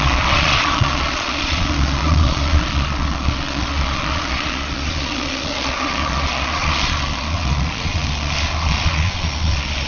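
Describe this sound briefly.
Jet airliner's engines at high thrust close by: a deep, crackling rumble that starts abruptly.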